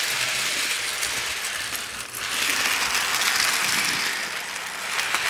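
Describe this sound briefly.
HO scale model train running on the layout's track.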